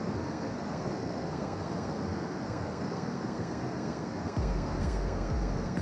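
Steady rush of white water from a rain-swollen stream pouring over a low weir. Low, irregular rumbling gusts of wind on the microphone come in about four seconds in.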